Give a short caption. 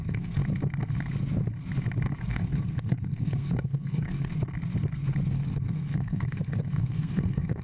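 Skeeter bass boat's outboard motor running steadily at speed across choppy water, loud, with wind buffeting the microphone.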